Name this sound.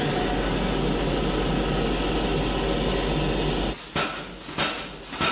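power hammer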